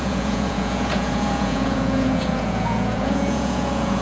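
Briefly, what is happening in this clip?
Caterpillar 312C hydraulic excavator at work: its diesel engine runs steadily under load as the boom and bucket move. There are a few light knocks.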